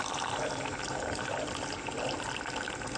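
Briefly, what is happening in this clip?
Fermented-fish broth poured steadily from a bowl into a pot of boiling fish curry, the liquid splashing into the bubbling broth.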